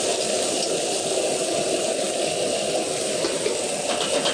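Chopped green vegetables sizzling steadily in a hot wok as they are stir-fried and turned with a metal spatula.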